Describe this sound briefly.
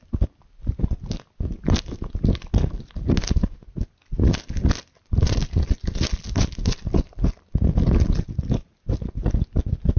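Metal tweezers scratching and picking inside the ear canal of a silicone ear model on a binaural microphone: close, dense crackly scratching in quick runs, broken by short pauses.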